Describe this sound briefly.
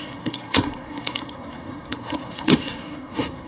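Plastic compression fittings on a black polyethylene water pipe being handled and screwed together by hand: scattered clicks, creaks and rustles.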